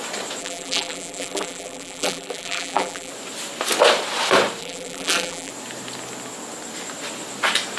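Footsteps and small knocks of a person walking in: a dozen or so short, irregular steps, the loudest about four to five and a half seconds in.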